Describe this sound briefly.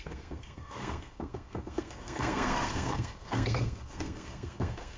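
A cardboard shipping case being opened: a box cutter scraping through packing tape, and the cardboard flaps rustling and rubbing.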